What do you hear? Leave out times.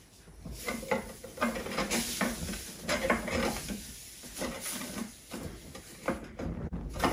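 Rustling of a terry-cloth towel being handled and shifted over a tin can.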